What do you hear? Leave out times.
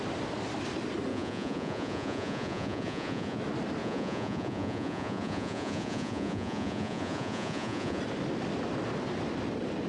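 BNSF double-stack intermodal container train rolling past at speed close by: a steady rumble of wheels on rail and the well cars rushing past.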